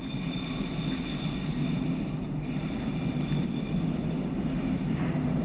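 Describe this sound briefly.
GVB Amsterdam metro train of M2/M3 stock approaching through the tunnel into an underground station, its running noise growing steadily louder, with steady high-pitched whining tones over the rumble as it draws near the platform.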